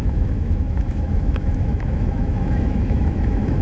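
Cabin noise inside a Boeing 737-300 on its landing rollout: a loud, steady low rumble from the aircraft rolling down the runway, with a faint steady whine above it and a few light clicks.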